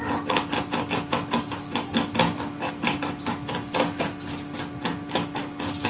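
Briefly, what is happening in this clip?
Quick, ratchet-like metallic clicking as a round metal hub part is turned by hand on a shaft in a pedal-drive housing.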